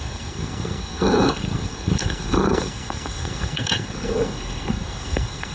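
Domestic cat purring faintly, in soft swells about every second and a half, with two sharp clicks in between.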